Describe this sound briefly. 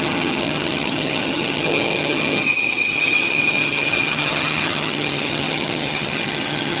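Tank polishing machine running, its polishing wheel grinding against the inside of a large stainless steel tank: a steady metallic rushing noise.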